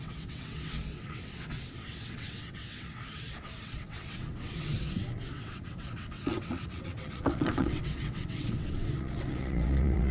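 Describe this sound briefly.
A foam applicator pad rubbed back and forth over a plastic car bumper, a steady scrubbing.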